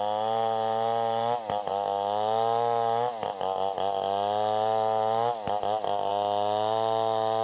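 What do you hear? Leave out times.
Home-assembled two-stroke chainsaw at full throttle ripping lengthwise through a squared timber.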